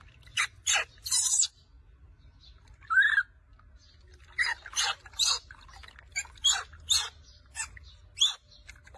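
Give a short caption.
Baby macaque crying in short squeals and screeches.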